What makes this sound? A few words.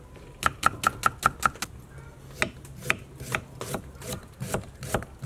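knife chopping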